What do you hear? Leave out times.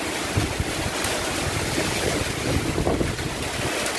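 Typhoon-force wind rushing and gusting, with surges of gust noise buffeting the microphone.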